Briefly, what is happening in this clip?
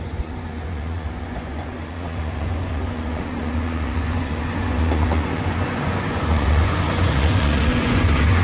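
Seto-Ohashi Line Anpanman Torokko diesel train passing.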